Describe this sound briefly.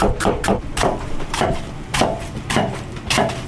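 Kitchen knife chopping onion and cabbage on a plastic cutting board, each stroke knocking on the board.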